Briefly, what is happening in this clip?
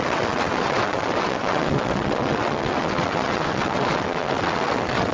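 Wind rushing over the microphone at downhill speed, over a steady road roar of wheels rolling on asphalt.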